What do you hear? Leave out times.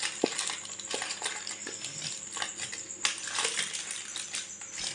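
Aluminium foil crinkling and rustling as it is peeled open and pulled off a cooked sausage roll, with irregular small crackles.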